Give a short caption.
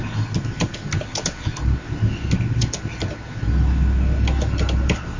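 Computer keyboard being typed on, with irregular keystroke clicks.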